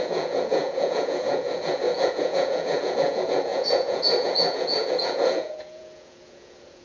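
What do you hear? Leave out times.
Hand plane shaving along the length of a wooden plank.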